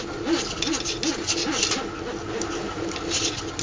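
A nylon zip tie being fastened around a small endstop switch: scratchy clicks as its tail is worked through the head, then one sharp, much louder click near the end.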